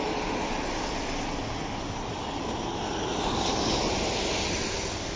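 Steady rush of road traffic noise, swelling briefly about three and a half seconds in.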